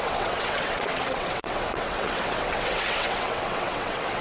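Muddy floodwater of the swollen Mahakali River rushing along a stony bank: a steady rushing noise, with a few short knocks about a second in and again near two seconds.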